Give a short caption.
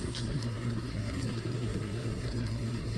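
Fishing boat's engine running steadily, a low rumble.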